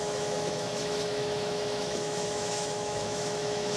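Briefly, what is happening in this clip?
Electric hand planer whining steadily as it skins a polyurethane foam surfboard blank down to thickness, its pitch dipping slightly under load on each pass.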